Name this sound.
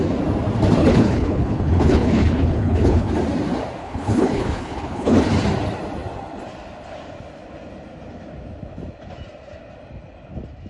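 freight train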